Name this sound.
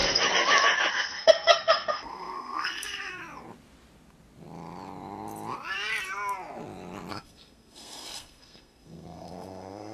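cat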